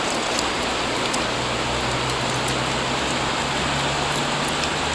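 Steady rush of river water, an even hiss with no break.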